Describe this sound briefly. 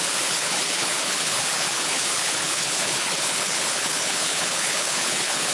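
Steady rush of running water through a fish grading machine, even and unbroken throughout.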